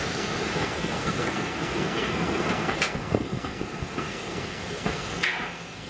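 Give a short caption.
GWR 4575 class 2-6-2T steam tank locomotive 5541 and its train of freight hopper wagons rolling across a level crossing, a steady loud rolling noise.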